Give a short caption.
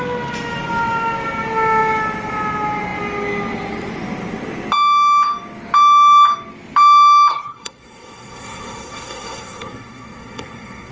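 A fire engine's siren winding down, its wail falling slowly in pitch, over the hiss of rain and traffic.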